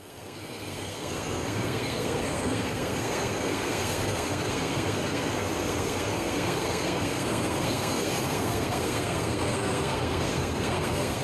Soundscapes > Urban
Riding inside NYC train
Inside a Church Av bound G train. Recorded using a Zoom H4n Pro.